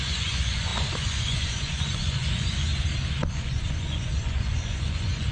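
Steady outdoor background hiss over a low rumble, with one sharp click about three seconds in.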